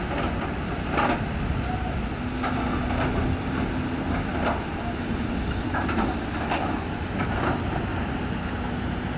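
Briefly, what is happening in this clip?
Heavy tracked excavators' diesel engines running steadily under hydraulic work, with sharp knocks now and then.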